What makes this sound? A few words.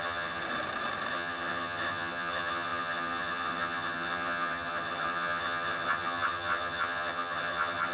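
ambience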